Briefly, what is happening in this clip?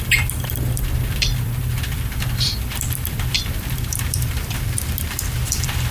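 A low steady hum with faint, irregular light ticks and patters scattered over it.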